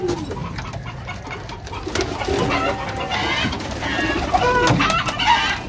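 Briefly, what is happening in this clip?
A flock of domestic pigeons cooing in a loft, with chickens clucking among them; several short calls overlap.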